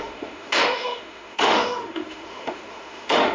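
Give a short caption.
Cleavers chopping goat meat and bone on wooden chopping blocks.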